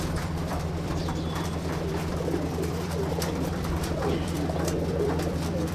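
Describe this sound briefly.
Many Andhra tippler pigeons cooing together in a loft, a dense continuous chorus of coos, with scattered light clicks and a steady low hum underneath.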